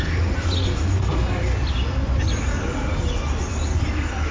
Tallinn, Oismae - saturday morning ambience
saturday morning soundscape in front of a building block in oismae, tallinn.